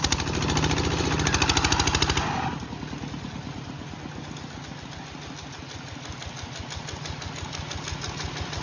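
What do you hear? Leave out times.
Kubota ZT155 single-cylinder diesel on a walking tractor running with an even, rapid chugging. Its speed swells and falls back several times.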